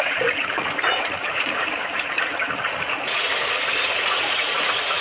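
Jackfruit curry bubbling faintly in a wok over a wood fire, with a few light clinks of a steel spatula and bowl.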